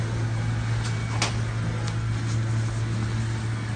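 A steady low hum of a running appliance fills the room, with one faint click about one and a half seconds in.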